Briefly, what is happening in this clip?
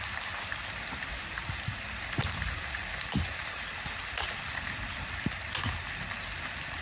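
Hatchet chopping snow-covered branches of a fallen tree.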